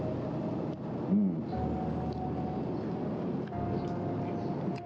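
Steady city traffic noise, a dense low rumble of passing engines, with a faint steady tone that shifts in pitch a few times. A brief rising-and-falling hum comes about one and a half seconds in.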